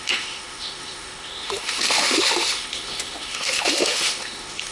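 Water splashing in two short spells as a hooked crucian carp thrashes at the surface of a small river.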